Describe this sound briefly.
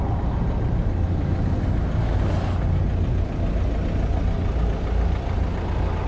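Road traffic: motor vehicles running and passing.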